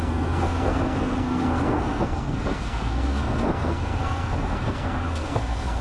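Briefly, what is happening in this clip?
Wind buffeting the microphone aboard an open fishing boat at sea, a steady low rumble with the sea washing along the hull.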